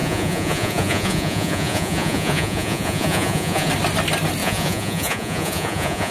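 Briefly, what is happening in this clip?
Rail excavator's diesel engine running steadily under load while its ballast undercutter chain cuts through the track ballast, with irregular clatter and knocks from the stones.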